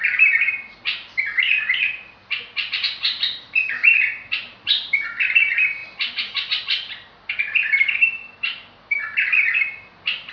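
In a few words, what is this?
bulbul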